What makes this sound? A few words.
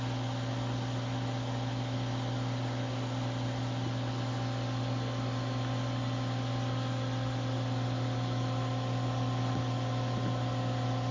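mains hum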